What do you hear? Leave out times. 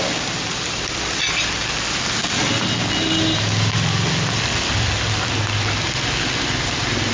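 Noodles sizzling in a hot steel wok as they are stir-fried and tossed with a metal skimmer ladle and spoon.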